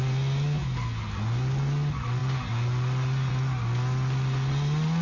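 Drift car's engine heard from inside the cabin, held high in the revs, its pitch dipping and climbing several times as the throttle is worked through a drift.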